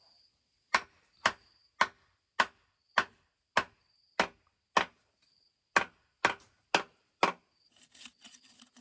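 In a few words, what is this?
wood knocking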